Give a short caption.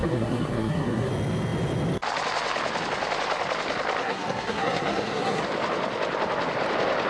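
Bell UH-1 Huey helicopter: steady turbine and rotor noise with fixed high tones, heard inside the cabin.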